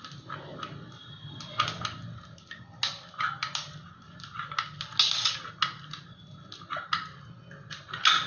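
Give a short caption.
Stainless steel shavige (idiyappam) hand press being squeezed, with irregular clicks and short scrapes as rice dough is forced out in thin strings.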